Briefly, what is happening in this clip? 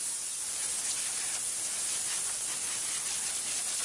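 Compressed air hissing steadily from an air-gun dust blower as it is sprayed over a dog's coat.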